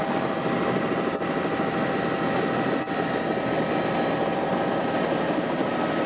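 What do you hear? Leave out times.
Helicopter turbine and rotor noise heard from inside the cabin, a loud steady drone with a high whine, during a low descent to land.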